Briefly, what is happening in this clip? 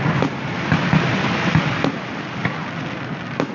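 Fireworks display: aerial shells bursting in a string of sharp, irregularly spaced bangs.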